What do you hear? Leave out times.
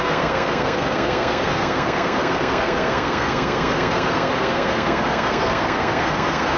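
Fire truck diesel engines and pumps running steadily, making a loud, even noise with no breaks.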